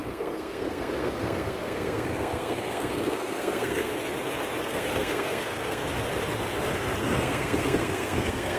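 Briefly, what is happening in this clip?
Steady rush of muddy floodwater from a breached irrigation canal running across a field. A low buffeting, like wind on the microphone, fills the first moment before the shot changes.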